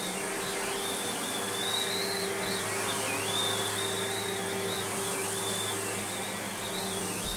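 Sebo Automatic X1 upright vacuum cleaner running while pushed back and forth over a carpet: a steady motor noise with a low hum and a high whine that wavers up and down in pitch.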